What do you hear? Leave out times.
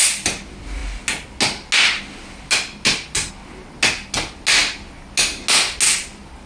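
The blunt end of a bamboo massage stick tapping on a person's clothed body in percussion massage: about sixteen sharp taps, mostly in quick groups of three.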